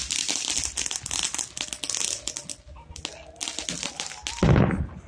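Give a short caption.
Aerial fireworks.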